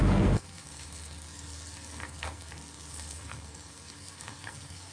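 Sliced onions frying in melted butter in a nonstick pan, sizzling while they are stirred with a silicone spatula. The sizzle cuts off sharply about half a second in, leaving a faint background with a few soft pops.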